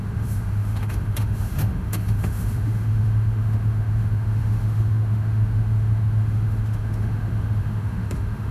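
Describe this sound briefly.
A car's engine running at low speed, heard from inside the cabin as a steady low hum while the car creeps forward and stops.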